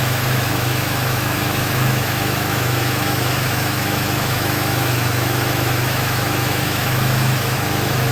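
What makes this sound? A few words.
engine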